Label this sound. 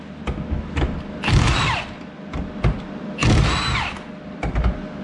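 impact wrench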